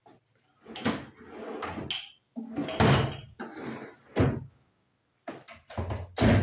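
Modular kitchen cabinet drawers being pushed shut and cabinet doors opened, a series of sliding rumbles and knocks. The loudest come about three seconds in and again near the end.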